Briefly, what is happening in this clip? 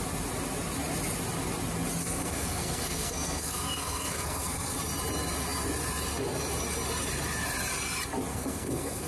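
CNC jigsaw's vertical reciprocating blade cutting through a thick block of wood, a steady mechanical sawing noise.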